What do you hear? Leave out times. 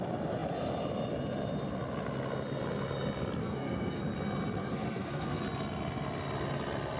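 Aérospatiale SA-318C Alouette II helicopter taking off and flying away: the high whine of its Turbomeca Astazou turboshaft over the steady noise of the rotor.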